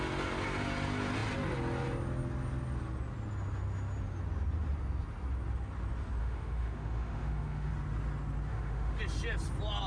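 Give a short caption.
Supercharged LT5 V8 engine of a swapped 1993 Chevy pickup heard from inside the cab: a steady, loud low drone while cruising on the highway.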